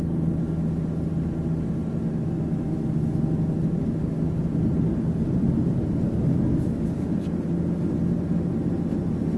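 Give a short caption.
Mitsubishi Pajero Mini kei SUV driving at a steady cruise: an even engine drone with constant tyre and road noise.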